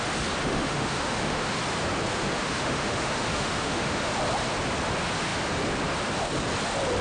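Loud, steady rush of airflow and engine noise picked up by a camera mounted on a radio-controlled model jet in flight.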